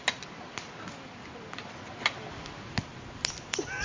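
Aluminium poles of a folding camp chair clicking and knocking as the frame is put together and the seat fitted: several sharp, separate clicks spread unevenly through the few seconds.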